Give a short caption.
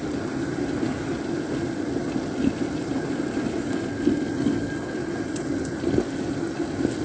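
A pot of lamb pieces in salted yogurt sauce simmering, bubbling steadily with small pops.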